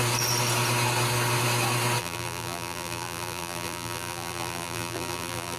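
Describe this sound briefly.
A steady low machine hum with an even hiss, unchanging throughout, with a few faint ticks on top.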